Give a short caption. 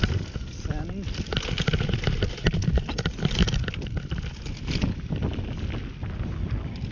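Electric mountain bike ridden fast down a rough dirt trail: wind buffeting the microphone, with tyre noise and constant rattling and knocks from the bike over bumps.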